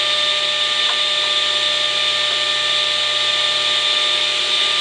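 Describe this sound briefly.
Table saw running and crosscutting pine strips to length on a crosscut sled.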